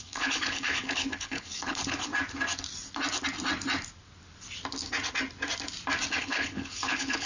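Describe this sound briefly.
Scratch-off lottery ticket being scratched with a green plastic coin-shaped scraper.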